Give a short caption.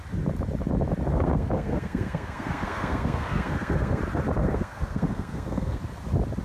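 Wind buffeting the microphone.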